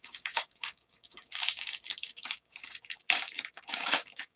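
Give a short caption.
Foil wrapper of a 2015 Bowman Draft Jumbo baseball-card pack being torn open and crinkled, in three long spells of crackling. A few sharp clicks of cards being handled come before it.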